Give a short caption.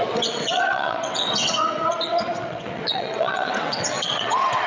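Basketball game sound in a gym: a basketball bouncing on the hardwood floor against a steady din of crowd and player voices and shouts, echoing in the large hall.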